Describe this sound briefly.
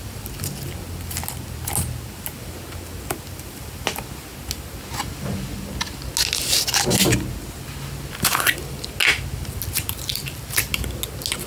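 Glossy slime being handled by hand: scattered sticky clicks, crackles and small pops as it is pressed and stretched.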